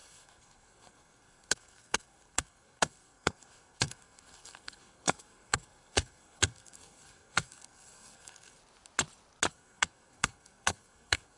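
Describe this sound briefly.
Small hatchet chopping into a thin dry dead stick held upright.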